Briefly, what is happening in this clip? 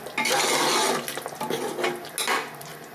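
A metal spoon stirring curd into a thick mutton masala in an aluminium pressure cooker, scraping against the pot with a few sharp clinks on its rim and sides.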